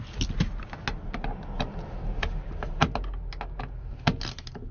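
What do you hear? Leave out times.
Hand ratchet clicking and scraping on the seat's T40 floor bolts.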